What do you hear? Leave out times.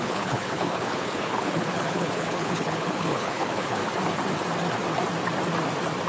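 Recorded steady rain falling, an even patter with no breaks.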